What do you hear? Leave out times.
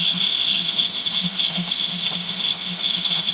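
Steady hiss and run of water flowing through a Pentair PRF-RO reverse osmosis unit and out of its tubes into a drain, with a constant low hum underneath. The unit has just been turned on and is flushing: waste water is running and purified product water has just begun to come through.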